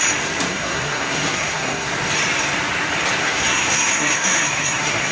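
Automatic glass bottle washing and drying machine running: a steady mechanical din of conveyor and drive, with a hiss over it and glass bottles moving along the line.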